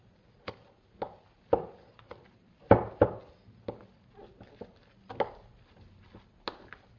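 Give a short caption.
Metal fork stirring a thick cottage-cheese mixture in a glass bowl, clinking and knocking against the glass at irregular intervals.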